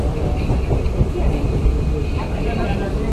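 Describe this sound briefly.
Suburban EMU electric train running, heard from its open doorway: a steady rumble of wheels on rail with irregular clacks and a faint high hiss as it comes into a station.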